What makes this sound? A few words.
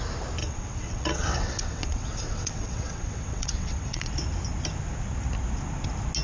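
hand tools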